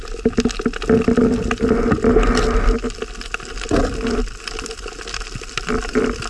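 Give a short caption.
Underwater sound heard through a camera housing: muffled water movement and gurgling, with many scattered small clicks and crackles.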